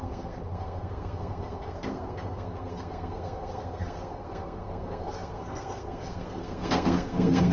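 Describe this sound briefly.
Train running on rails.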